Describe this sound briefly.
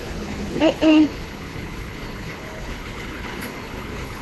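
Wind buffeting the microphone of a bicycle-mounted camera as the bike rolls along a road, with car traffic passing.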